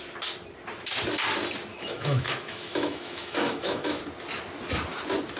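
Soft, irregular scrapes and light clicks of a carrom striker being slid and tapped along the baseline of a powdered carrom board while a shot is lined up; the sharpest click comes a little under one and a half seconds in.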